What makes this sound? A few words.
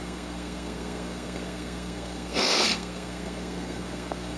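breath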